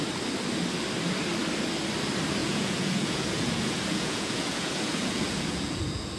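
A steady rushing noise with faint, steady high-pitched insect trills running through it. The rushing eases a little near the end, leaving the trilling clearer.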